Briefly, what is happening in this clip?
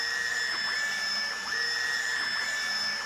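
UV flatbed printer running as it prints onto medals.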